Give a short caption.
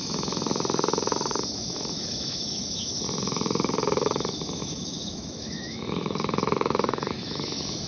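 Old orange-and-white cat purring while being stroked.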